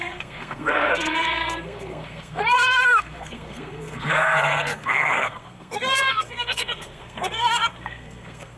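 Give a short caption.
Goats bleating: about a dozen calls of differing pitch, some overlapping.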